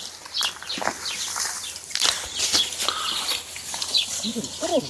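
A plastic bag rustling, with two sharp clicks, as puppies push their noses into it. A few short rising-and-falling animal calls come near the end.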